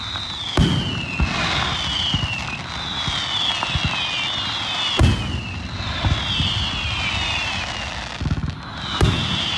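Aerial fireworks shells bursting: three sharp bangs about four seconds apart. Between the bangs, high whistles fall in pitch over a steady hiss.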